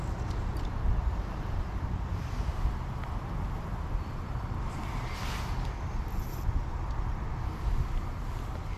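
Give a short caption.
Wind buffeting the microphone over the steady low running noise of a fishing boat on the water.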